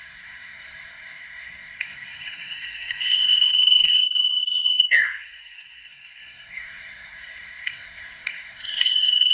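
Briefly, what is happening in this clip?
Sirtu songbird singing loudly: about seven phrases with pauses between, each a held high whistle ending in a quick downward-sliding note.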